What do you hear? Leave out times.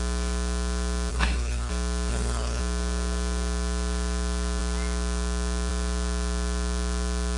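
Steady electrical mains hum with a buzzy stack of overtones.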